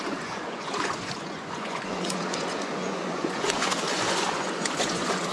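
A shallow stream running, a steady rush of water that grows a little louder in the second half, with light splashing in the water.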